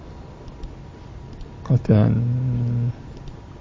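A few light clicks of a computer mouse as windows are switched on a desktop PC, then a man's drawn-out, steady hesitation sound ("ehh") lasting about a second.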